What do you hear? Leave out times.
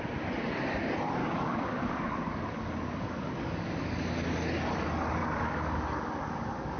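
Road traffic: cars driving past one after another on a village street, each passing swelling and fading.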